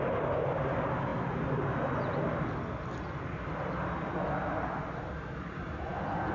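Boeing 737 jet engines at takeoff thrust on the takeoff roll, heard from a distance as a steady broad rumble that slowly fades.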